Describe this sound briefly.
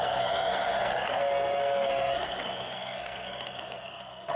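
Simulated truck diesel engine from a DasMikro sound unit, played through the RC tractor-trailer's small onboard speaker, running with a fast pulsing beat that rises and falls in level.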